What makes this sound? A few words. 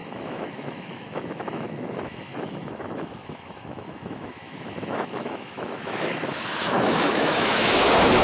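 jet engine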